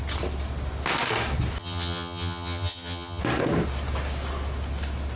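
Metal sling hardware clicking and rattling as it is worked off nylon webbing by hand, in several short clattering bursts, over a steady low hum.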